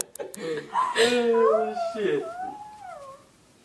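A person crying in a wavering, wailing voice for about two seconds, after a few short clicks at the start.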